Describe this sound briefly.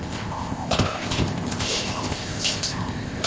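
A few sharp clinks of ice and a metal ladle against an aluminium basin of water set as the lid on a cooking pot.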